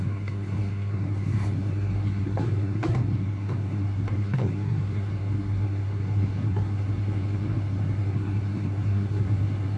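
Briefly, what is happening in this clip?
Steady low kitchen hum and hiss under a wok of chicken and mushrooms simmering in sauce.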